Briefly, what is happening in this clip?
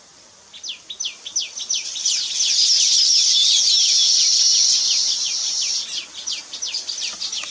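Baya weavers chattering.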